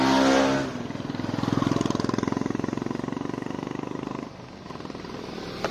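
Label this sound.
motorcycle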